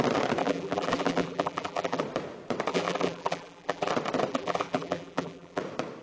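Fireworks tube spewing sparks, with a dense, rapid crackle of small pops over a hiss. The crackle thins out to scattered single cracks and stops about six seconds in.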